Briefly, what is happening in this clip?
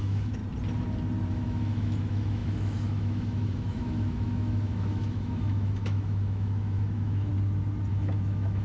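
Caterpillar excavator's diesel engine running steadily under load, heard from inside the cab, with pitched hydraulic tones that come and go as the boom and bucket work.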